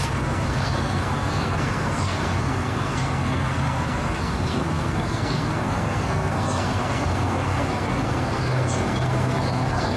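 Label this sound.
distant traffic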